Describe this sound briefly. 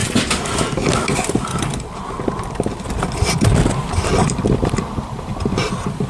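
Rustling and clicking of a plastic blister pack of ignition parts being handled.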